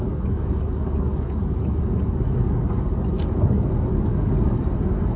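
Steady low road and engine rumble inside a car cabin while driving at highway speed, with one faint click about three seconds in.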